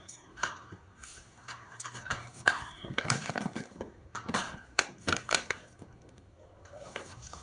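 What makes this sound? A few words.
bird cage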